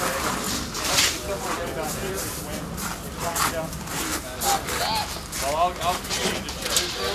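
Indistinct background talk from a film crew, with scattered clicks and knocks over a steady low hum.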